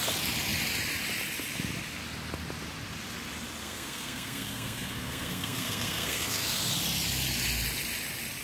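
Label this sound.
passing car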